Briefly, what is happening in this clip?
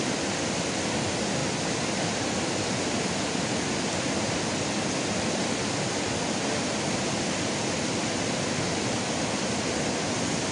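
Shallow rocky river rapids rushing steadily, a dense, even hiss of white water over stones.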